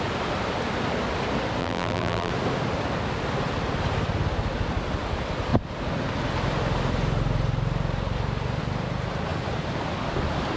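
Swollen floodwater rushing fast over rapids and churning in standing waves, a steady rushing noise. There is a brief break about five and a half seconds in, after which the low rumble is stronger.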